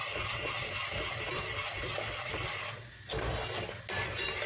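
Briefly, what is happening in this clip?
Stirring and scraping in a pan of hot caramel (melted sugar and butter with almonds being mixed in), with a steady sizzle and frequent clinks of the utensil against the pan.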